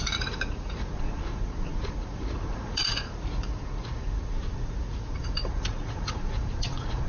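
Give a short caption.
Metal spoon clinking against a small glass bowl of pomegranate seeds.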